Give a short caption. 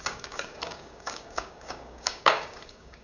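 Tarot cards being handled and laid out on a table: an irregular run of short, sharp card snaps and taps.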